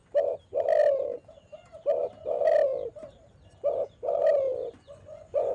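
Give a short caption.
Spotted dove (tekukur) cooing over and over.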